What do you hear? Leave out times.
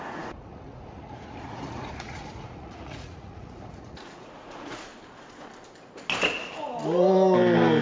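A BMX bike clattering down onto concrete as the rider bails off a ledge, one sharp impact, followed straight away by loud shouting from men's voices.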